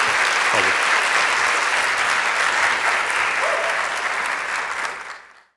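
Lecture audience applauding, a dense steady clapping that dies away near the end.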